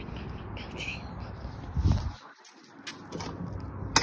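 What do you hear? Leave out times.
Handling noise from a phone being moved about and set down.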